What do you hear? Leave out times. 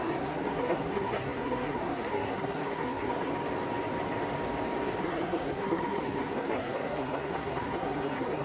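Metal lathe running steadily with a thin constant whine while an M20×2.5 tap, used as a threading tool, cuts a thread into the turning metal bar.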